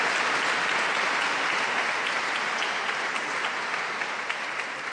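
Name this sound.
applause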